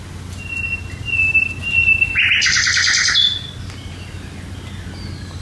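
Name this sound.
bird chirp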